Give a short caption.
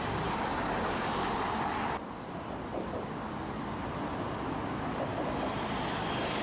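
Urban road traffic: vehicles, likely including buses, running and passing in a continuous noisy wash.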